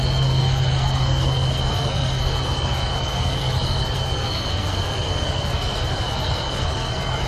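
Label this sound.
cricket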